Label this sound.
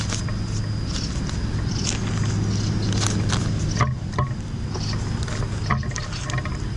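motor hum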